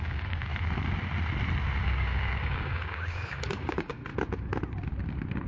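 Fireworks display: a dense run of crackling with a low rumble underneath, then a string of sharp bangs from about three seconds in.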